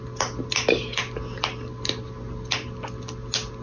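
Silicone pop-it bracelet fidget being pressed, its bubbles popping with small sharp clicks, about seven of them at an uneven pace.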